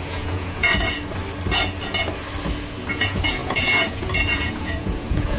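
Slotted spatula stirring rice cakes and vegetables in an enamelled cast-iron pot. Short scrapes and knocks against the pot come about once a second, over a faint sizzle of the braise.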